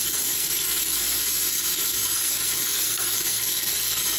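Frozen sliced steak frying in hot grease in a pan: a steady sizzle with an occasional small pop.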